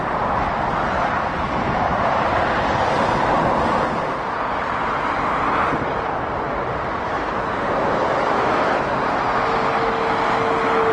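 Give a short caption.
Road traffic: heavy lorries and cars passing on a wet road.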